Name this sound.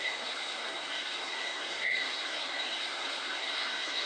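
bird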